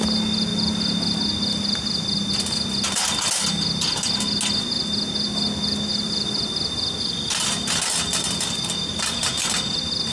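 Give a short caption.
Crickets trilling steadily in the night. A few sharp clicks and knocks stand out over them.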